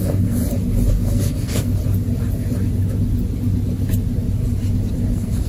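Microfiber cloth wiping a MacBook Pro's glass screen dry: faint, irregular rubbing swishes over a steady low hum.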